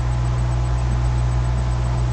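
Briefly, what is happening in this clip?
Steady low hum with a faint hiss and a thin high whine, unchanging throughout.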